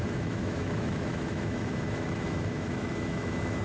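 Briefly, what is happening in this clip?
Helicopter in steady flight, heard from inside the cabin: a constant engine and rotor drone with steady high whining tones over it.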